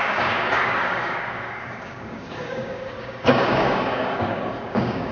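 Crowd noise dying away, then two sharp impacts in a wrestling ring about a second and a half apart, the first much the louder, each with a short echo in the hall.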